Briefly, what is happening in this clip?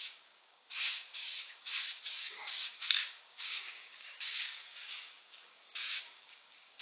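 Aerosol spray paint can spraying.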